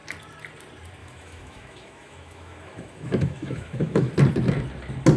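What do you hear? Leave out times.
Plastic back cover of a twin-tub washing machine being handled and worked loose.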